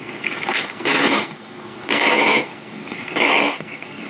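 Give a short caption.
Close-miked slurping of cold spicy noodles (bibim-myeon).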